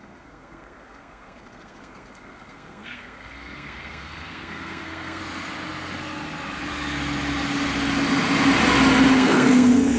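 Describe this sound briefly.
Two coupled class 641 diesel railcars approach, pass close by at speed and draw away.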